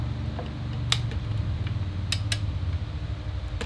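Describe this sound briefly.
Steel plank clamps and tools clinking and clanking as a thick oak plank is clamped and levered onto a wooden boat's frames.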